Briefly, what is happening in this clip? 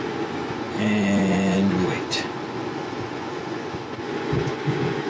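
Steady mechanical hum from a fan or ventilation.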